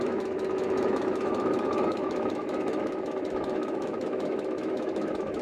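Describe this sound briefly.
Hendey metal lathe running steadily with a boring bar cutting inside the spinning workpiece: a steady hum with a fast, even rattle.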